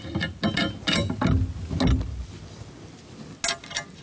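Irregular light metal clicks and knocks as the Woodchuck Timber Jack's steel hook and bolt are fitted onto its aluminium handle during assembly. The clicks are thickest in the first two seconds, pause, and come back briefly near the end.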